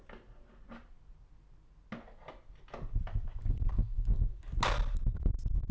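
Plastic knocks and clicks of a baby car seat being handled and fitted onto a pushchair frame, several sharp ones in a row. About three seconds in a loud low rumble of the phone being handled takes over, with one sharp knock near the end.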